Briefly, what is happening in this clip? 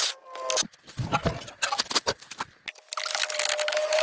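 Work on a car's front bumper: sharp clicks and knocks of fasteners and plastic parts.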